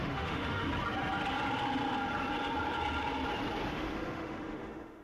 Sound effects > Animals
Recorded myself growling, pitched it down. and then added & edited some acoustic bass sample I did in some beepbox mod I forgot the name of, So yeah, I used an online instrument and my voice for this one.